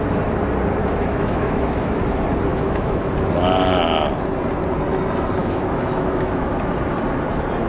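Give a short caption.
Steady outdoor background noise with indistinct chatter of people nearby.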